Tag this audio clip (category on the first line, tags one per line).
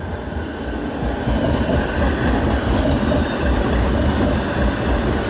Sound effects > Vehicles
rain
tampere
tram